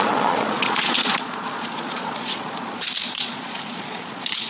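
Dry crackling, crunching noises in three short bursts: about a second in, around three seconds, and near the end.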